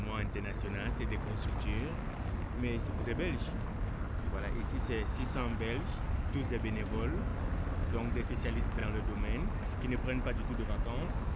Brussels, Rue Haute, people gathering money for Medecins sans vacances
Bruxelles, rue Haute, récolte de fonds pour Médecins sans vacances.
Brussels, Belgium, March 2011